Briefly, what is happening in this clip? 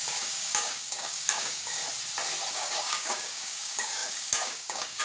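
Mixed vegetables frying in oil in a metal kadai, a steady sizzle, while a metal ladle stirs and tosses them, scraping and clinking against the pan many times. The vegetables are being fried with vinegar, tomato ketchup and soy sauce just stirred in.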